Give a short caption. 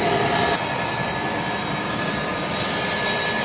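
Sound of an 00 gauge model diesel locomotive from its DCC sound decoder: a steady diesel engine drone through a small speaker.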